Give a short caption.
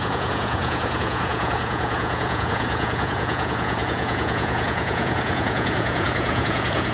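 Tubewell pump engine running steadily, with water gushing from the outlet pipe into the tank.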